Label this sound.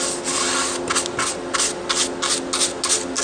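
paintbrush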